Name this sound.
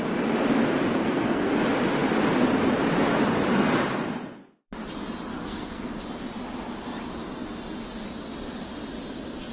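jet airliner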